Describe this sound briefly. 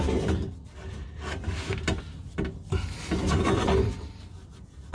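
Steel exhaust pipe scraping and knocking against the vehicle's underside in irregular bursts as it is wiggled and forced into position.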